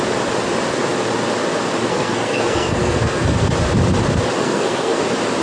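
Steady background hiss, with a run of low bumps and rumbles about two and a half to four seconds in, as a man moves about at a whiteboard.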